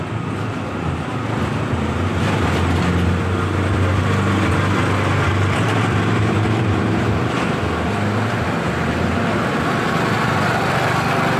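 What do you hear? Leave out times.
Engines of small motorised utility trucks running as they drive past close by.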